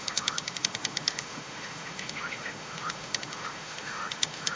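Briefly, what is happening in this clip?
Outdoor animal calls.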